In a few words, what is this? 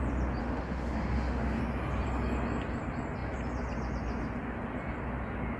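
city ambience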